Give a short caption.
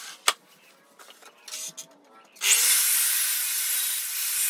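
A couple of sharp wooden knocks.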